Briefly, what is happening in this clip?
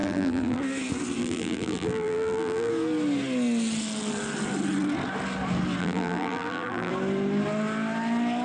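Historic racing cars on track at speed, several engines at once.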